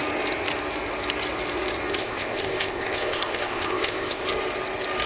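G-scale model train rolling past: wheels clicking irregularly over the track, over a steady whine from the motor and gears.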